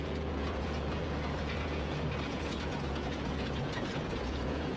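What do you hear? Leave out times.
Compact Yanmar tractor's engine running steadily under load while towing an antique hay rake, with the rake's wheels, reel and gearing clattering and ticking.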